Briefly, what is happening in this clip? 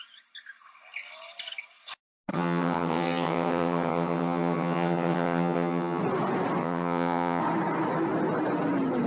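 A car on a street accelerates.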